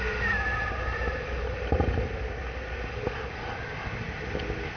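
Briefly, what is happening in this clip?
Wind rushing and buffeting over an action camera's microphone in paraglider flight, a steady rush with a low rumble that swells and eases. A few short knocks from the camera mount cut through.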